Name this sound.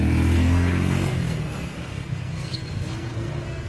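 dump truck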